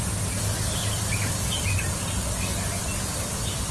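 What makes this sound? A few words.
sprinkler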